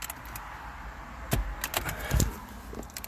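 Scattered light clicks and taps with a couple of dull knocks over a rustle of handling, as fingers work a tight aluminium knob cover onto a car's climate-control knob.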